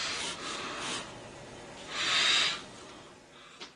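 Two soft breaths close to the microphone: a longer one at the start and a louder one a little past two seconds in. A couple of faint clicks come near the end.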